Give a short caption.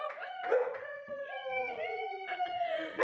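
People whooping and shrieking in excited celebration, overlapping high cries with a long one sliding down in pitch.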